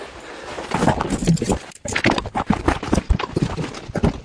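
Footsteps on a hard floor, with irregular knocks and rustles from a handheld phone being carried; the sound drops out briefly about two seconds in.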